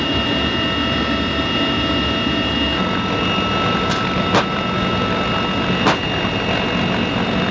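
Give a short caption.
Loud steady cabin noise inside a CH-53E Super Stallion heavy-lift helicopter in flight: a drone of engines and rotor with several steady high whining tones.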